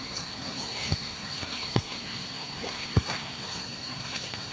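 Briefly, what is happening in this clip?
Water trickling into a fish pond, with a few sharp clicks and a steady high-pitched whine over it.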